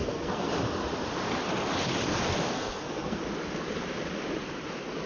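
Surf washing and breaking over the rocks of a jetty, with one wave surging louder about one and a half to two and a half seconds in.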